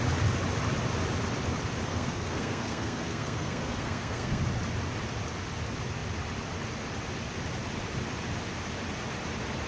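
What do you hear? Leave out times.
Heavy rain coming down hard, a steady even hiss of downpour.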